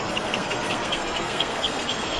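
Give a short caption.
Steady rush of flowing water, with a rapid, high-pitched chirping trill over it for much of the time.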